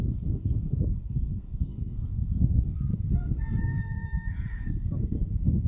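A rooster crows once, faintly, starting about three seconds in: a few short rising notes, then one long held call of about a second. A steady low rumble runs underneath.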